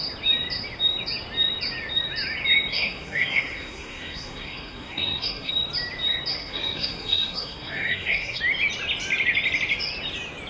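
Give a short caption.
A chorus of small birds chirping and singing, with many short overlapping calls and one bird repeating a quick high note in long runs.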